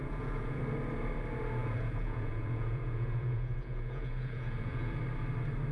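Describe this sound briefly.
Subaru Impreza WRX's turbocharged flat-four engine heard from inside the cabin while being driven hard on track, its note rising and falling as the car accelerates and slows through the corners, over a constant road and drivetrain drone.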